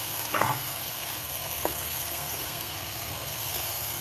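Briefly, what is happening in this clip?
Chinese-style eggplant stir-fry sizzling in a frying pan in its sauce, with a spatula knocking against the pan a few times.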